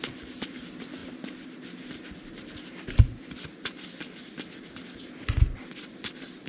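Baseball trading cards being handled: faint rubbing and flicking of cards sliding against each other, with two soft thumps about three and five and a half seconds in. A faint steady hum runs underneath.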